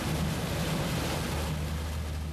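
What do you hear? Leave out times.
Kayot Z201 deck boat: a high steady warning tone from the dash.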